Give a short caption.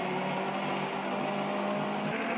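Preethi Zodiac mixer grinder running, its small stainless-steel jar grinding cucumber, green chillies, coriander and coarse salt into chutney without water.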